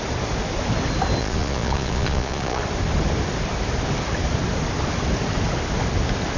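Steady wind rumble on the microphone over choppy lake water lapping and splashing.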